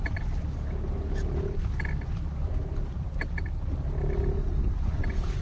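Steady low rumble of wind and the boat, with a conventional fishing reel cranked in short spurts against a hooked fish. Two brief whirs, about a second in and again around four seconds, come with scattered light clicks.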